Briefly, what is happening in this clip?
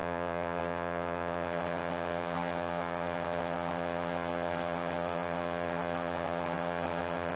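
Heavy diesel truck engine idling steadily.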